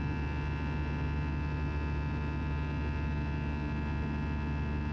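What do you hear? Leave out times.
Airbus A321 jet engines during the climb after takeoff, heard inside the cabin over the wing: a loud, steady drone with several steady whining tones above it.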